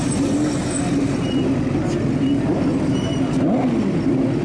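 Several classic racing motorcycle engines running together, idling and being blipped, their revs rising and falling and overlapping.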